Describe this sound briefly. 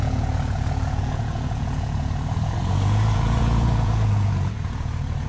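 Diesel pickup truck engine running under load off-road, its revs rising and falling.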